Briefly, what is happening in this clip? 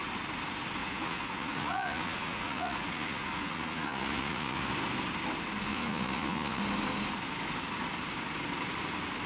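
Diesel engines of ACE Hydra pick-and-carry cranes running steadily under load as they hoist a transformer off a truck.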